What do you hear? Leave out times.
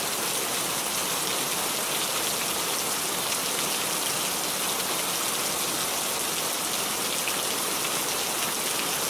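Steady rain falling: an even, mostly high hiss with scattered small drop ticks.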